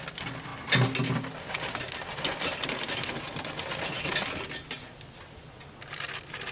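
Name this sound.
charcoal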